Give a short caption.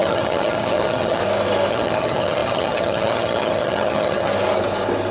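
Horizontal metal-cutting bandsaw switched on and cutting through a hexagonal steel joining nut.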